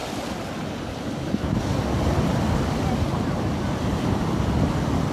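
Wind buffeting the microphone over surf washing on a pebble beach, with two brief knocks a little under one and a half seconds in.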